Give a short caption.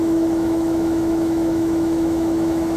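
Sandblasting in a blast cabinet: the steady hiss of compressed air and abrasive from the nozzle striking a metal bench part, with a steady droning tone alongside.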